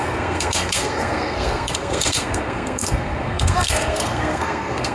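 Irregular sharp metallic clicks as .32-bore cartridges are thumbed one by one into a CZ pistol magazine against its spring, with a small cluster of clicks a little past halfway.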